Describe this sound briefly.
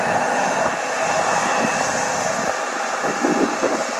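Jet airliner's engines running.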